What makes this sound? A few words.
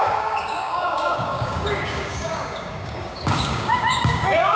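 volleyball game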